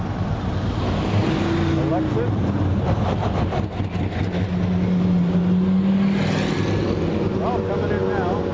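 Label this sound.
race car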